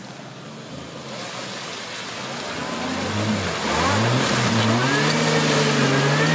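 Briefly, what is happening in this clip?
Jeep Wrangler's engine revving hard as it pushes through deep muddy standing water, its pitch rising and falling as the throttle is worked, over the churn and splash of water and mud from the tyres.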